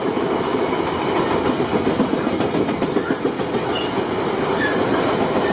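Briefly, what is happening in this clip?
Freight train of double-deck car-carrier wagons rolling past at close range, its wheels clattering steadily over the rails with a few brief high squeaks.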